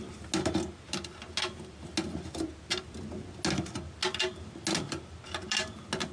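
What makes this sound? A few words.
hamster cage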